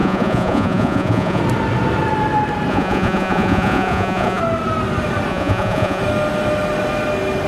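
CP suburban electric multiple unit running along the platform, its traction motors whining in several tones that slide slowly downward as the train slows, over the rumble of wheels on the rails.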